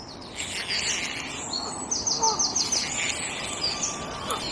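Small songbirds singing high, quick twittering phrases, with a fast run of about eight repeated notes about two seconds in, over a steady rush of wind.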